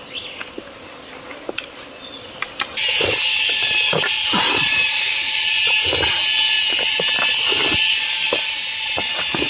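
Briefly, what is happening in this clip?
Insects chirping and buzzing, with scattered sharp clicks.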